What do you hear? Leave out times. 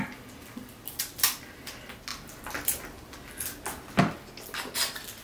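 Close-up eating of a seafood boil: scattered clicks, snaps and cracks of shellfish shells being handled and pried apart by hand.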